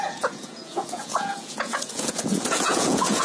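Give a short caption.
Yellow-legged hatch × sweater gamefowl calling over and over.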